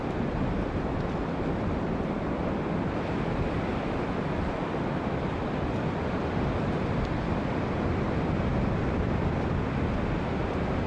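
Sea surf washing onto the beach, mixed with wind buffeting the microphone: a steady rushing noise.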